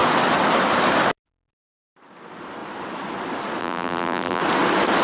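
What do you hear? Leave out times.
A river rushing steadily over a gravel bed.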